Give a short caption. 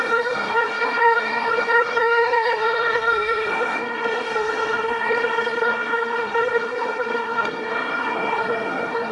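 A steady horn-like tone held without a break and without changing pitch, over the chatter and shouts of a large crowd.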